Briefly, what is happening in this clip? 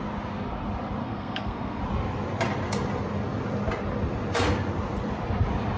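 Metal cake tins being set on an oven's wire rack and the oven door being shut: a handful of sharp clanks and knocks.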